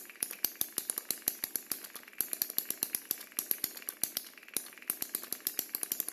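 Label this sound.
small engine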